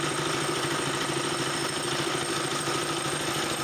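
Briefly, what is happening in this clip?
A 10 HP single-cylinder diesel engine running steadily under load, belt-driving a 19 mm broom-handle dowel machine whose cutter heads spin as wooden sticks are fed through, with a steady whine over the engine's knock.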